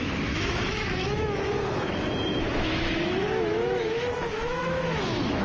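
Onboard audio of a Catalyst Machineworks Cannonball X-class racing drone's motors and propellers whining in flight, the pitch rising and falling as the throttle changes, over a constant low rumble.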